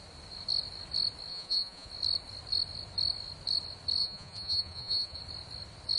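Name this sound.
cricket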